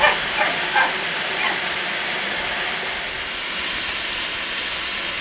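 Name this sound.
animal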